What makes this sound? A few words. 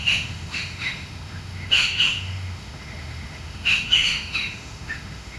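songbird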